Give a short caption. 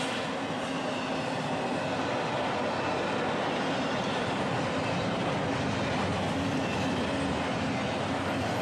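Double-stack intermodal freight train's container well cars rolling past at speed: a loud, steady rumble and clatter of steel wheels on rail.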